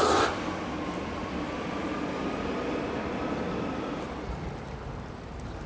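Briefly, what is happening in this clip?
Propane roofing torch burning with a loud, steady rush as it heats the modified bitumen cap sheet to fuse it down.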